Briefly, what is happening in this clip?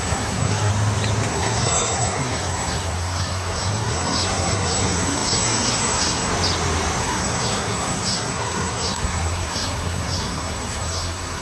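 Outdoor ambience.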